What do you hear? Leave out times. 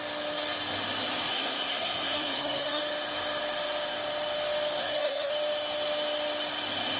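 CNC wood router at work, engraving shapes into a wooden board.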